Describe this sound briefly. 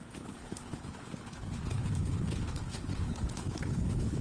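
Hoofbeats of horses on sand arena footing.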